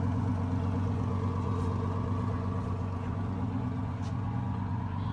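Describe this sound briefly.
Ford GT's 3.5-litre twin-turbocharged EcoBoost V6 idling steadily through its centre exhaust, with no revving.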